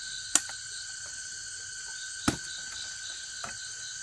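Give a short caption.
Forest insects droning steadily, with a rapid pulsing chirp over a high hiss.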